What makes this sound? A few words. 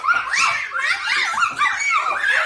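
children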